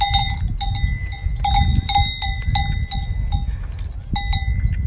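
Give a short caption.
Cowbells on the collars of young calves clanking irregularly as the calves graze and shift.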